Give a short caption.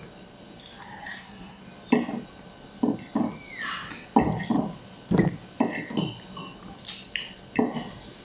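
A fork clinking and scraping on a plate while lifting instant noodles.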